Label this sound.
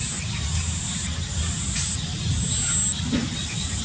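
insect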